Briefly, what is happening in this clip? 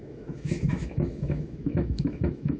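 Handling noise: soft, irregular knocks and rubbing as a handheld camera is moved close over a DJ table and controller, with a few light clicks.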